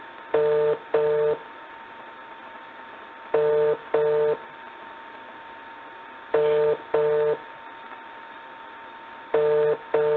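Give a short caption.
Telephone ringback tone of an outgoing call ringing over the line, not yet answered.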